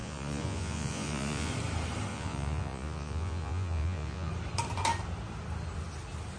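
Steady low rumble of road traffic, with two quick metal clinks about four and a half seconds in from a ladle against a steel soup pot.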